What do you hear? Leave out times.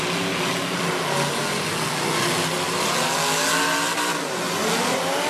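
Several full-size demolition derby cars revving their engines hard, up and down over one another.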